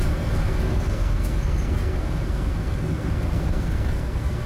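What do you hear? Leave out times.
A car driving, with a steady low rumble of engine and tyre noise. A few brief knocks break through it.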